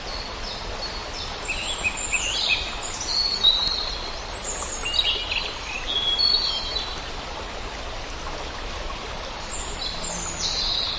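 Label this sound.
animal calls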